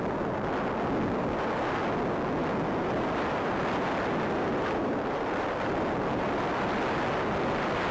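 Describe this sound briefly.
Loud, steady wind noise on a small camera's microphone as the skier carrying it runs downhill.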